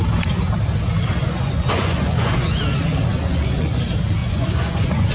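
A few brief high-pitched squeaks from a newborn macaque, over a steady low rumble, with a click and a short rustle in between.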